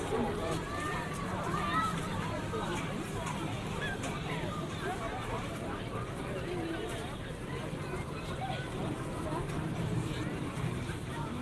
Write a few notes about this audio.
Binaural listening with Sennheiser Ambeo smart headset